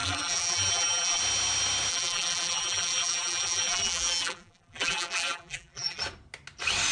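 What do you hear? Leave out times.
Cordless drill boring into the metal trailer tongue through the swing-away plate.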